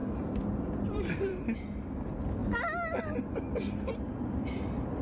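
Steady road and engine rumble inside a moving car's cabin, with a child's brief wavering vocal sound about halfway through.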